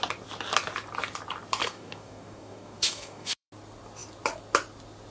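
A thin plastic bag rustling and crinkling as marinated chicken pieces are put into it one after another. Near the end come two short, sharp clicks.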